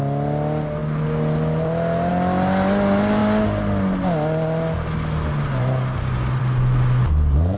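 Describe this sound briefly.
2022 Subaru BRZ's 2.4-litre flat-four engine running through an HKS Spec L cat-back exhaust while the car accelerates through the gears: the pitch climbs on each pull and drops back at each upshift.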